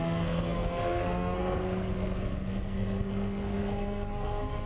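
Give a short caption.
Spec Miata race car's four-cylinder engine heard from inside the cockpit, accelerating hard down a straight.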